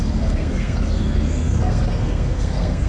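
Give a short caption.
Small birds chirping now and then over a steady low rumble of outdoor background noise.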